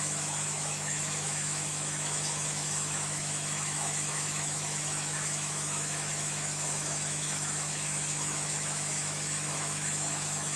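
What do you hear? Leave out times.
Steady electrical hum with a faint hiss from running aquarium equipment such as the filters and air pump.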